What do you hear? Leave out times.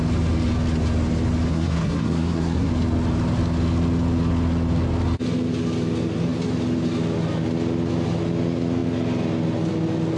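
Cub Cadet Ultima ZTX zero-turn mower running steadily while mowing, a constant engine hum.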